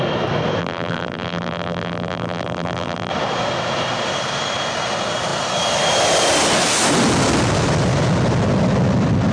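Four-engine jet airliner taking off at full thrust: a steady jet roar with a faint high whine. The roar swells to its loudest as the plane passes close overhead about seven seconds in, then a deep rumble follows as it climbs away.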